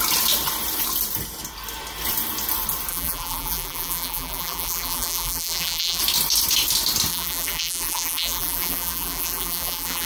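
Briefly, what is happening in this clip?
Water running from a bathtub faucet as a steady hiss.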